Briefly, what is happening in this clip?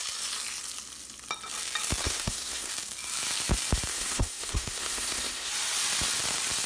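Hot-oil tempering of mustard seeds, cumin, green chilies and curry leaves sizzling loudly.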